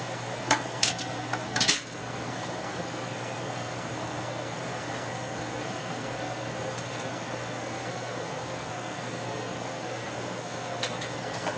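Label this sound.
cooking pot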